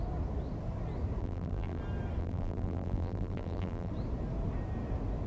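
Riverside birdsong: small birds giving many short, rising chirps, with a couple of longer calls about one and a half and four and a half seconds in, over a faint, steady low rumble.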